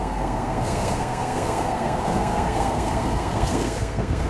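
Hurricane-force wind buffeting the microphone, with driving rain: a loud, steady rumble that turns more uneven and gusty about four seconds in.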